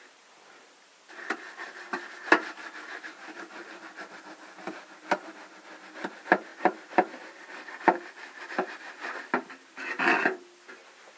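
A 6-foot metal stud used as a screed, scraped back and forth across wet concrete, starting about half a second in. It makes a gritty rasp broken by many sharp clicks and knocks, with a louder stretch of scraping near the end.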